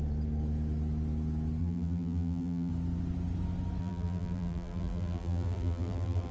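Tour jeep's engine running steadily while driving, an even hum at a nearly constant pitch.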